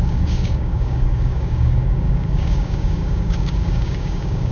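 A car's engine idling with a steady low rumble, heard from inside the cabin, with a couple of faint clicks about three and a half seconds in.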